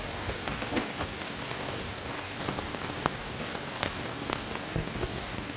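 Steady hiss of an old 1940 film soundtrack, with faint scattered clicks and crackles.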